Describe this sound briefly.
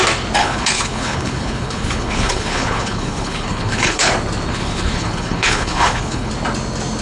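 Clinks and knocks of a glass pot lid and a wooden spatula against a frying pan as steamed vegetables are uncovered and stirred.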